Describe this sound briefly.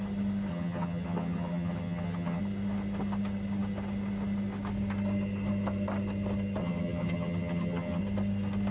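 Hoover VisionDynamic DYNS 7144 DIX washing machine turning its drum in the main wash: a steady motor hum with laundry and water splashing inside the drum.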